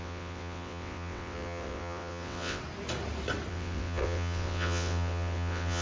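A steel knife clinking and scraping a few times against an aluminium cooking pot and a steel tray as cooked mutton pieces are lifted out, over a steady low mechanical hum.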